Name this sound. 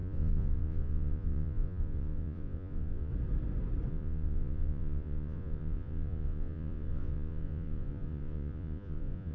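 monorail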